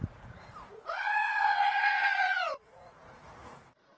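A sheep lets out one long, loud bleat held at a steady pitch. It starts about a second in, lasts close to two seconds and cuts off abruptly.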